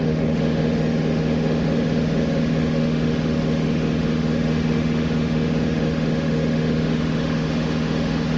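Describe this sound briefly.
A helicopter passes overhead, its rotor and engine sound slowly shifting in pitch, over the steady drone of a sailboat's inboard engine motoring under way.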